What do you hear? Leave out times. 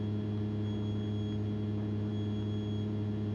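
Steady drone of a Piper Archer's four-cylinder Lycoming engine and propeller in flight, heard inside the cabin.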